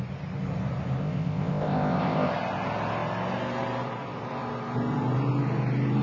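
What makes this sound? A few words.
vehicle traffic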